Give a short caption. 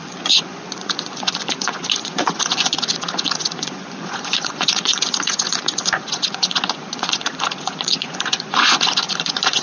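Close-up chewing and crunching of food.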